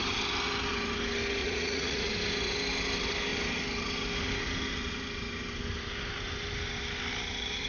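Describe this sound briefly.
Radio-controlled scale MD 520 helicopter flying, its Aerosound RC sound module playing a steady turbine-like whine over the whirr of the rotors. The sound swells and fades as the model moves nearer and farther away.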